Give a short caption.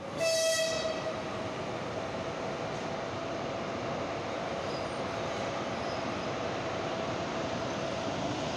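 ChS4 electric locomotives moving a passenger train past at low speed.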